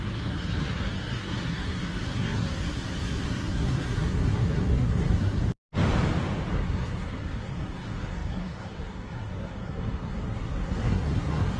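Ocean surf washing onto a beach, with wind buffeting the microphone as a heavy low rumble. The sound drops out for a moment about six seconds in, then the surf and wind carry on.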